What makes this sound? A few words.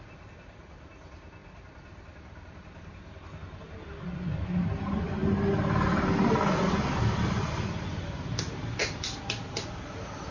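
potter's wheel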